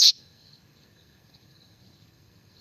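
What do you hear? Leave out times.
Black francolin calling.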